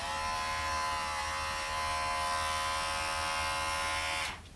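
Electric pet hair clipper switched on, its buzz rising briefly as it comes up to speed, then running steadily before cutting off about four and a half seconds in.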